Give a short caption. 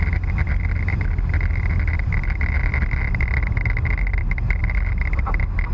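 Fiat Panda 4x4 driving on a snow-covered road: a steady low engine and tyre rumble with no marked revving or changes.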